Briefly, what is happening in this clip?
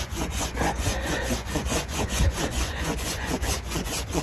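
A folding hand saw cutting through a dead, snow-covered log in quick, steady back-and-forth strokes. A few sharper knocks stand out now and then.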